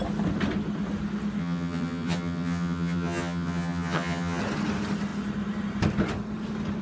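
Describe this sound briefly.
The diesel engine of a Crane Carrier rear-loading garbage truck runs at raised revs while the Leach body's cart tippers lift and dump wheeled trash carts.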